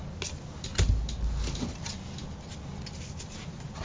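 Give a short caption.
Trading cards being handled and set down on a table, with faint scattered clicks and rustles.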